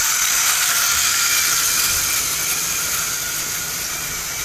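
Battery-powered toy train's motor and gears whirring with a faint whine as it runs along plastic track, fading as it moves away.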